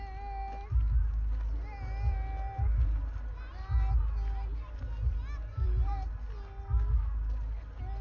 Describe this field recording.
I was looking for flocks of starlings, but a stupid sound system somewhere at the edge of the park was dominating the acoustic scene. anyway, it reflects the various activities going on at the former airfield. (SD702, 2xNT1, amplified above natural levels)